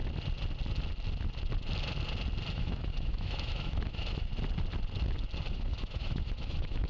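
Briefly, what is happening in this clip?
Classic motorcycle running along the road at steady speed, its engine and road noise mixed with heavy wind rumble on the bike-mounted microphone.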